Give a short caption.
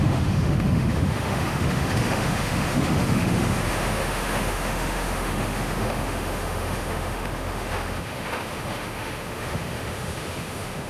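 International DT466 7.6-litre inline-six turbo diesel of a truck running steadily.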